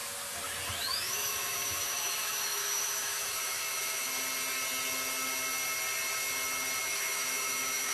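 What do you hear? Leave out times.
CNC vertical mill cutting plastic handle blanks, a steady machining noise with a fixed tone.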